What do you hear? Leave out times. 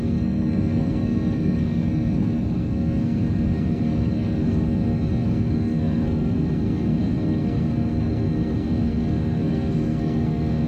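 Jet airliner cabin noise during the climb after takeoff: steady engine noise, heaviest in the low end, with several steady whining tones over it and no change in level.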